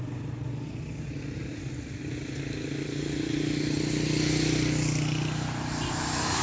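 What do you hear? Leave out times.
Car engine and road noise heard from inside a moving car.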